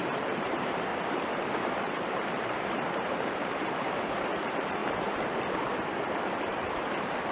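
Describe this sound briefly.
Shallow river running fast over stones and small rapids close by: a steady, unbroken rush of water.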